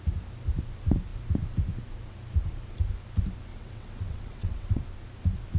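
Keys being typed on a computer keyboard, heard as irregular dull thumps a few times a second over a steady low hum.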